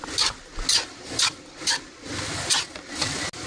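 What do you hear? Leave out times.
Metal spatula scraping and tossing shrimp and vegetables around a hot wok, with food sizzling underneath.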